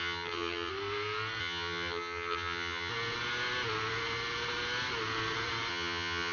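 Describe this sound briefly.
Supersport racing motorcycle engine heard onboard at full throttle. The rider shuts off and changes down through the gears.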